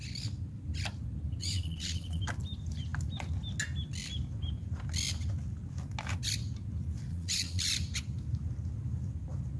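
Small birds chirping, with a quick even trill about two seconds in, over a steady low rumble. Scattered short rustling sounds come from hands handling the bicycle's bags.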